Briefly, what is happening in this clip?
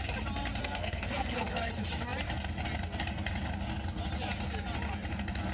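V8 engine of a Chevrolet Chevelle SS muscle car idling, loud and steady, waiting in the burnout box.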